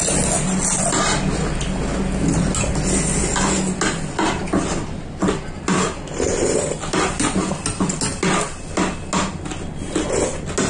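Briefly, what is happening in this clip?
Metal spoons clinking and scraping on ceramic plates and bowls as two people eat, many sharp clicks scattered throughout, with slurping and chewing mixed in.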